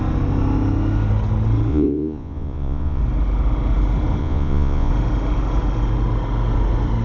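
Motorcycle engine running while the bike rides along, with the engine note dropping briefly about two seconds in and then picking up again.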